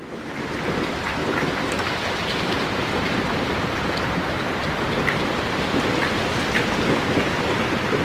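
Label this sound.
rain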